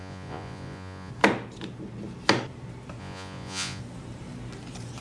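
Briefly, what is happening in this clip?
Hands handling phone-box contents on a table: light rubbing and rustling of cardboard and plastic.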